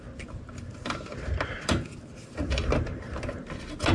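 Small clicks and rubbing of hands handling wires as a plastic wire cap is twisted onto a spare blower-motor speed lead and the leads are tucked into the control box. A sharp click comes right at the start and a louder knock about four seconds in.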